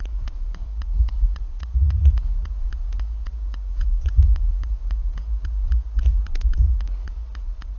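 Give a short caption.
Small plastic Lego pieces being handled and snapped together by hand: many short clicks, with a few soft low thumps over a steady low hum.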